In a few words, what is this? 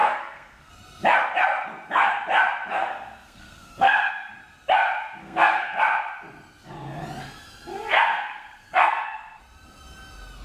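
dog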